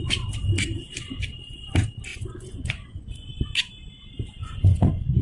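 Small spoon scraping and clicking against a miniature steel bowl while mixing a mashed vegetable mixture, in irregular sharp clicks.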